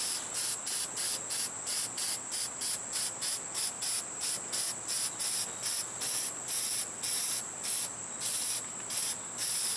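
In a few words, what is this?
insects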